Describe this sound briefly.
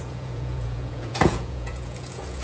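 Metal kitchen utensils and cookware clanking over a steady low hum.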